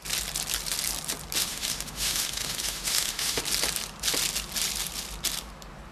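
Thin clear plastic bag crinkling as hands fold and smooth it down over the mouth of a glass jar, in irregular rustles that die down near the end.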